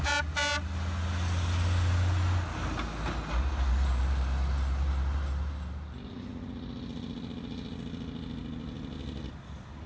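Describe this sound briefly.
Heavy diesel trucks pulling through an intersection, with deep engine rumble and the engine note rising and falling through gear changes.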